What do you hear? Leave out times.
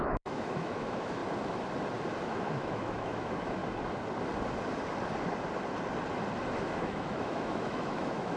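Small mountain creek rushing steadily.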